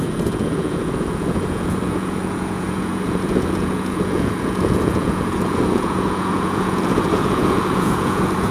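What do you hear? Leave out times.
Honda Dio scooter's engine running at a steady speed while riding in traffic, a steady hum over road noise.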